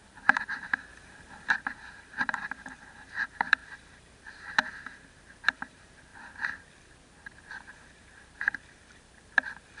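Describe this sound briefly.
Sea water splashing and sloshing against a camera held partly underwater as it moves through the shallows.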